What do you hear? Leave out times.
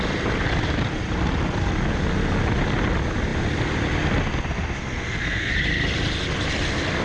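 Small kart engine running hard at racing speed, heard close up from on board the kart, steady throughout with small dips as the driver lifts.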